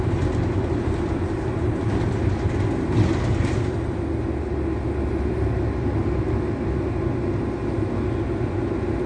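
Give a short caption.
Steady running drone of a double-decker bus in motion, its engine and road rumble heard from inside on the upper deck.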